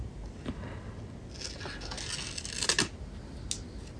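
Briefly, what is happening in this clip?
Small scissors faintly snipping paper in short, scattered cuts while fussy-cutting around a printed image.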